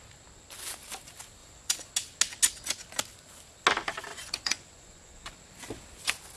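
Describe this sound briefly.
Repeated sharp clicks and knocks.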